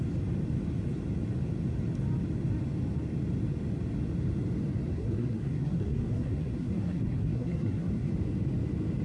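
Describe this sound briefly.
Inside an airliner cabin during the descent, the turbofan engines and rushing airflow make a loud, steady low rumble with a faint steady high whine.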